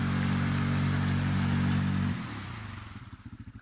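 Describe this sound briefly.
CFMoto CF850 quad's V-twin engine running and revving, with the revs rising and falling sharply several times as it pushes through water, and water splashing around the wheels.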